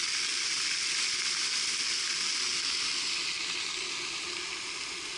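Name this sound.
fountain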